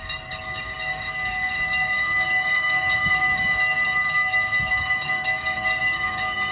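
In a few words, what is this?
crossing bell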